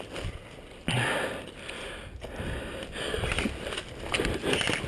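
Footsteps rustling through dry fallen leaves, with a person's breathing and sniffing close to the microphone in uneven bursts.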